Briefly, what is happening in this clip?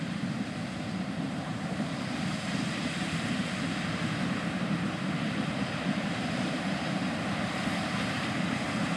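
Gleaner S77 class 7 combine harvesting corn, its engine and threshing machinery running steadily and growing louder as it approaches.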